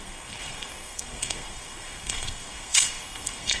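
A few scattered light clicks from a computer mouse and keyboard while a script is being edited, with one sharper click about three seconds in.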